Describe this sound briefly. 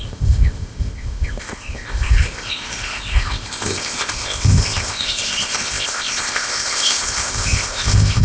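Food frying in a pan on a portable gas stove, with a steady sizzle.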